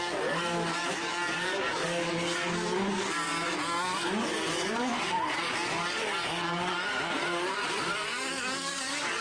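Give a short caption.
Several 1/5-scale gas RC trucks racing, their small two-stroke engines revving up and down over one another in a constant rise and fall of pitch.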